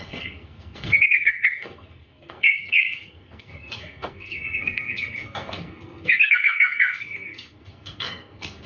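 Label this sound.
bulbul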